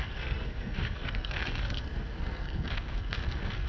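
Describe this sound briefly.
Wind rumbling on the microphone of a camera moving along a path, with irregular gritty crunching over the thin layer of snow underneath.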